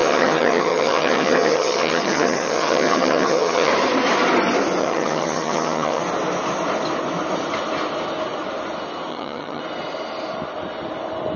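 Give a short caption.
A train running along the track, its noise slowly fading as it moves away.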